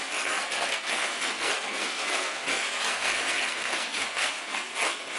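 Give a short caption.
Plastic bag of frozen cut green beans being shaken out into a pot of simmering vegetables: steady crinkling of the bag with many small clicks from the beans dropping in.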